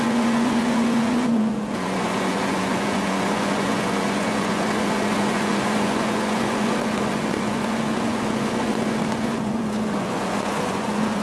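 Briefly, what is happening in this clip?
Dodge Viper X10's V10 engine heard from inside the cabin, driven hard around a lap.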